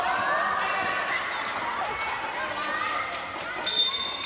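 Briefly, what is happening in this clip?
Basketball dribbled and bouncing on a hard court in a large covered hall, with scattered knocks of the ball and footsteps.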